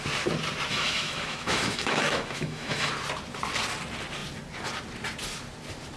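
Paper towel rustling as a sheet is laid over flattened deodeok roots and pressed down by hand to blot off the soaking water, with one sharp knock about one and a half seconds in.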